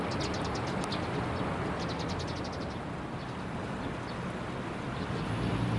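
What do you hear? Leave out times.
Steady hum of road traffic.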